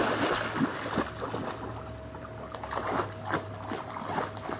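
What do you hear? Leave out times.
Rottweiler splashing into a swimming pool and paddling through the water.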